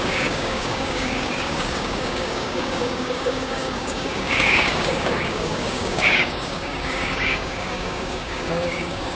Bees in a bush
Recorded on a Zoom H2N in 4-channel "surround" configuration, wedged carefully into a bush which attracts a lot of bees and other insects for its pollen. Listen out for the bumble bee fly-past at 2m15s!